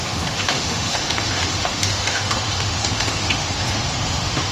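Soy-sauce gravy boiling in a pan on a gas stove, with scattered small pops and ticks from the bubbles over a low steady hum.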